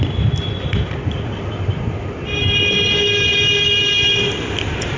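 A steady horn-like tone of several pitches sounds for about two seconds, starting about two and a half seconds in, over a low steady background rumble. A few faint clicks come in the first second or so.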